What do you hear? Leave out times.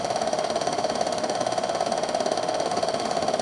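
Film projector running.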